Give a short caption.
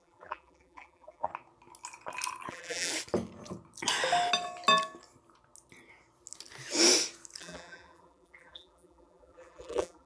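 Close-miked chewing of spicy ramyun noodles, broken by several short, loud slurps of broth from a wooden spoon.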